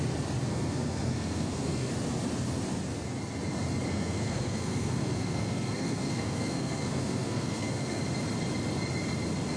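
Steady, loud running noise of a stone conveyor belt fed by Eriez vibratory feeders, crushed stone streaming onto the moving belt. A faint high whine joins about three seconds in.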